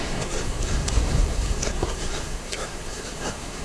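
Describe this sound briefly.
A pen writing on paper: faint, irregular scratching strokes as a word is written out.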